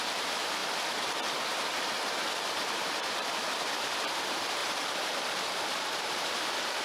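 Fast, shallow river rushing over rocks in a riffle: a steady, even rush of water.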